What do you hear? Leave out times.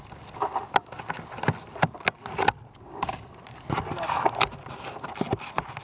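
Close handling noise: an irregular run of sharp clicks, taps and scrapes as hands work on the camera rig right by the microphone, over a low rumble.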